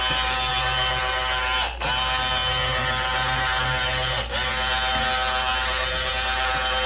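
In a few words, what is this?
immersion blender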